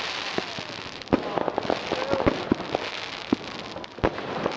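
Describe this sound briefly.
Fireworks going off in a dense barrage: many sharp bangs and pops at irregular intervals over a continuous crackling hiss.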